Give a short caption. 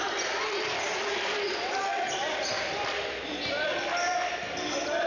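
Basketball being dribbled on a hardwood gym floor during a live game, with players' and spectators' voices echoing in the large gym throughout.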